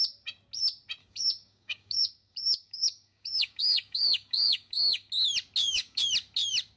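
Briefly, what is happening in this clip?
Long-tailed shrike (cendet) singing.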